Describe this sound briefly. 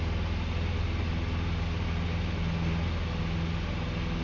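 Light aircraft's piston engine and propeller running steadily at takeoff power, heard from inside the cabin as a deep drone.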